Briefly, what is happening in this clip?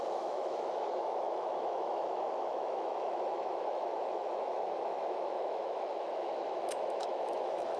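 Ocean surf washing onto the beach: a steady, even rushing noise of waves with almost no rise and fall.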